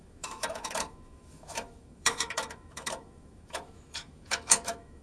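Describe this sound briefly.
Light, irregular metallic clicks and ticks, some in quick clusters, as motherboard standoffs are screwed into a PC case's metal motherboard tray and tightened with a hand tool.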